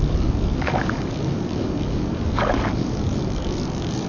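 Fly reel's click-and-pawl drag ratcheting in a few short bursts (about a second in, a longer one near three seconds, and two near the end) as line is reeled in while playing a hooked grayling, over a low steady rumble.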